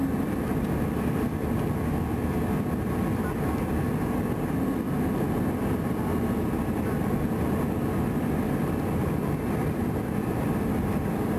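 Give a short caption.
Steady engine and airflow noise of an Airbus A320 in its climb after takeoff, heard from inside the passenger cabin, with a low hum that fades in and out a few times.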